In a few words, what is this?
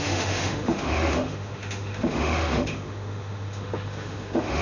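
sewing machine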